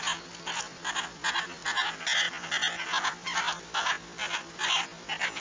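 Red-bellied woodpecker pecking at dried corn kernels in a wooden feeder: an irregular run of short, dry taps and crunches, several a second, over a faint steady hum.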